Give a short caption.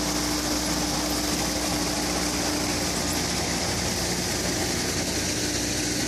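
Tractor-driven groundnut (peanut) combine thresher running under load, its drum and blower turning over with the tractor engine while it threshes pods. A loud, steady mechanical drone that does not let up.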